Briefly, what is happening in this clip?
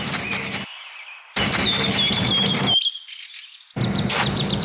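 Small birds chirping and twittering in quick short calls. The sound drops out abruptly to dead silence a few times.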